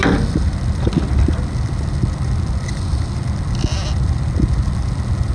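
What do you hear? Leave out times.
Hand handling of a plastic K'NEX construction model, with a few sharp plastic clicks and knocks.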